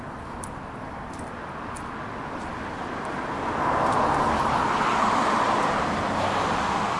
Whittier, Boulder, CO, USA - Intersection Sounds
14 February, 17:30